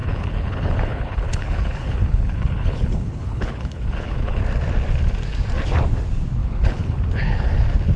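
Wind buffeting an action camera's microphone as a mountain bike descends a dirt singletrack at speed, with tyre rolling noise and a few sharp clicks and rattles from the bike over bumps.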